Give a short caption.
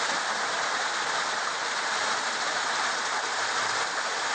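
River water rushing steadily, an even hiss of flowing water.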